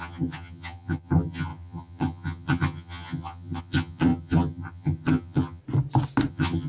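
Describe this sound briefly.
Plastic spatula stirring grainy green gel slime in a glass bowl.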